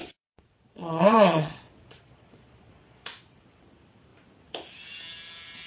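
Small electric motor of a nail drill buzzing, cut off suddenly just after the start. After a short hummed voice and a couple of faint clicks, it switches back on near the end and runs steadily.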